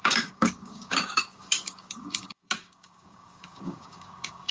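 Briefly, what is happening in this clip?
Kitchen clatter as ingredients go into a glass mixing bowl: sharp clinks and knocks of ceramic dishes and utensils against glass, eggs among them cracked into the bowl, scattered irregularly over a faint steady hum.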